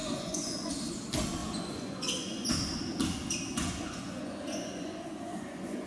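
Basketball bouncing on a hardwood gym floor, several separate thuds a second or more apart, mixed with repeated short, high-pitched squeaks of basketball shoes on the court.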